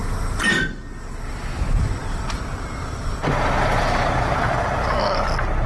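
Semi truck's diesel engine idling with a steady low rumble. A short, sharp loud noise comes about half a second in, and the sound grows louder a little past halfway.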